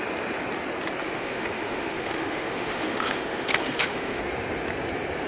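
Shallow creek water running steadily over gravel, with a few short splashes a little past halfway as a hand reaches into the water and lifts out a rock.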